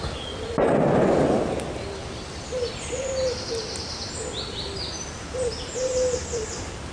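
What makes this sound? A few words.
gunshot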